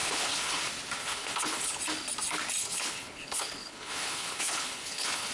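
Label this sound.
knocking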